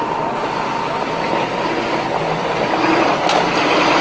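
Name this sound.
military vehicle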